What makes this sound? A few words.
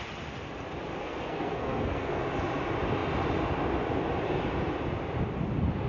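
wind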